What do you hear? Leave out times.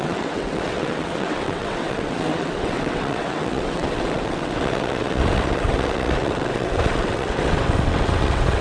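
Wind buffeting the microphone over a steady rushing noise from a studded fat-tire bike and a towed load of firewood moving over snow.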